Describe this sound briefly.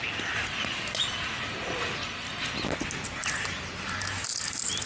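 Shell of a hard-cooked chicken egg being cracked and picked off by hand: sharp clicks.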